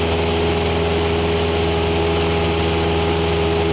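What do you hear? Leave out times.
Cessna 172's engine and propeller at full climb power, a steady drone with several even hum tones, heard through the headset intercom.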